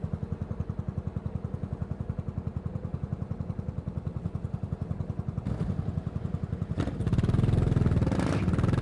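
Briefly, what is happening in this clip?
Yamaha SR400's single-cylinder four-stroke engine running through a Goods tapered cone slip-on muffler while riding.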